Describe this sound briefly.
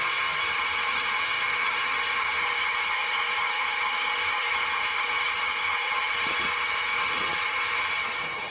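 Lathe motor running with a steady high whine while the spinning cast cholla-skeleton blank is sanded and polished by hand.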